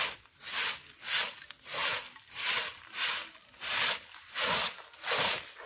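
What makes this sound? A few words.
broom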